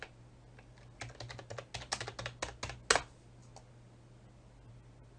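Computer keyboard typing: a quick run of keystrokes for about three seconds, ending in one louder click, then only a faint steady low hum.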